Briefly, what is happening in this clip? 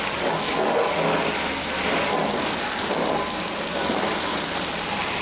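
A stiff-bristled floor brush scrubbing soapy, wet tiles.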